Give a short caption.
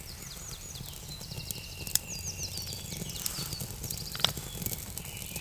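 Small songbirds chirping and singing on and off throughout, typical of the forest waking up in the morning. Several loud sharp cracks break in.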